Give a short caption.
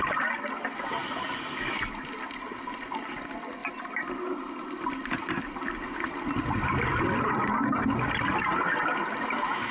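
Scuba regulator breathing underwater.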